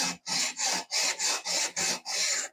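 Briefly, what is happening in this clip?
Hacksaw cutting band grooves into a G10 slingshot frame, the blade guided along a steel block.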